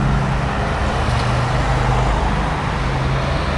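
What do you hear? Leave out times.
City street traffic.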